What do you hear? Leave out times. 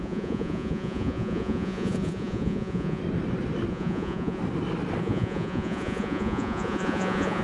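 Freight cars of a long mixed train (autoracks, covered hoppers, tank cars) rolling past, a steady low rumble of wheels on rail.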